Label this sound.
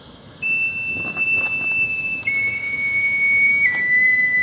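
wind instrument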